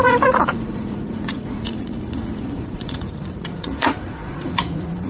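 Small parts being handled while red rubber protection covers are fitted onto the terminals of a Victron Smart Battery Protect: a brief squeak at the start, then scattered light clicks of metal parts, the sharpest about four seconds in.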